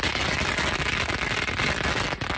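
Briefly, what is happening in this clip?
Fireworks and firecrackers going off without a break: a dense, loud crackling and popping with many sharp cracks.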